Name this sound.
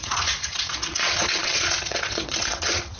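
plastic wrapper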